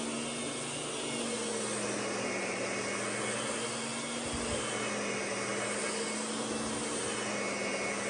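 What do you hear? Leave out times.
Lindhaus Diamante upright vacuum cleaner running on carpet.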